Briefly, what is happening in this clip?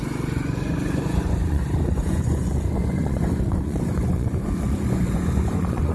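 Engine of a moving vehicle speeding up.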